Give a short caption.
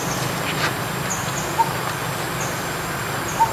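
Forest ambience.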